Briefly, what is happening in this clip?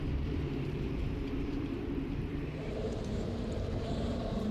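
Steady low rumble of street traffic and the moving bike, picked up by a camera on a BMX bike's handlebars.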